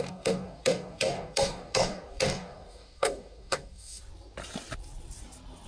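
All-steel framing hammer driving a nail into wooden framing lumber: about eleven sharp strikes at two to three a second, stopping about three and a half seconds in, followed by faint handling noise.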